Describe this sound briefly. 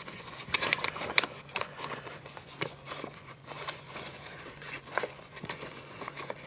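Stiff paper of a folded origami lantern crinkling and rustling in the hands as it is opened out and shaped, with many small clicks and scrapes from the paper and a slim tool pushed inside it. A faint steady low hum sits underneath.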